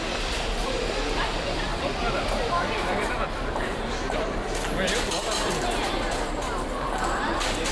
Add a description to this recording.
money ceremony at the temple entrance - visitors throw money coins in a big wooden box and then pray there wishes silently, international city scapes - social ambiences and topographic field recordings